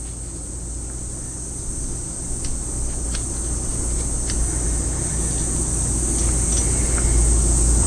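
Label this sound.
shop noise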